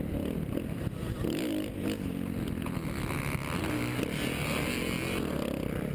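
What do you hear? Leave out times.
Small 50cc two-stroke motocross bike engine revving up and down, its pitch rising and falling over and over as the rider works the throttle around the track. Heard on board from a helmet camera.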